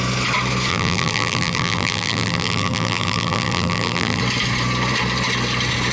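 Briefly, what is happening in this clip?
Tractor engine running steadily under load while driving an Oruç stone crusher, whose diamond-tipped rotor grinds through stony soil as a constant rough noise.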